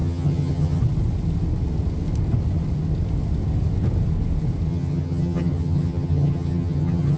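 Steady low road rumble inside a moving car's cabin on a rain-soaked highway, tyres and engine running with a haze of rain noise over it.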